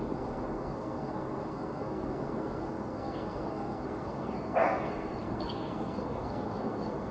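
A dog barks once, about four and a half seconds in, over the steady hum of distant highway traffic and continuous chirping of crickets.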